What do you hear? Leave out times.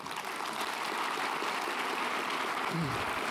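A large audience applauding.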